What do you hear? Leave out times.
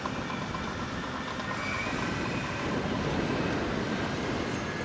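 Heavy earthmoving machinery at work: diesel engines running, with high-pitched metallic squealing and clanking over them.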